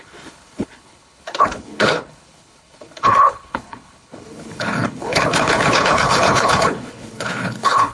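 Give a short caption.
Brother computerized sewing machine: a few clicks and a short beep.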